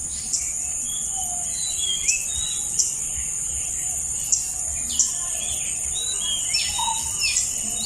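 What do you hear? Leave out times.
Outdoor garden ambience.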